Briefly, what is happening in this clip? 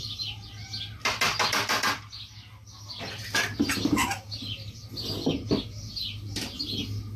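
A steel sinker mould and metal tools clinking and rattling together as they are handled.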